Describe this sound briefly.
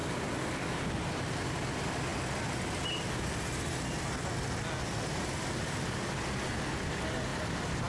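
Steady road and traffic noise heard from a moving vehicle among motorcycles and cars, with a low engine hum underneath.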